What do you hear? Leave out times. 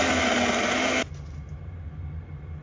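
A kitchen knife cuts tomatoes on a cutting board, making a few sharp knocks.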